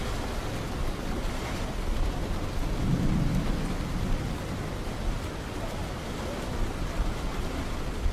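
Steady rain falling, with a brief low rumble about three seconds in.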